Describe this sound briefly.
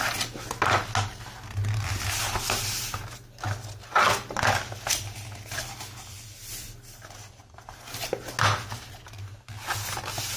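Sheets of coloured paper rustling and crackling as they are folded into accordion pleats for a paper fan, with sharp crisp snaps as each crease is pressed down. The sounds come in irregular bursts.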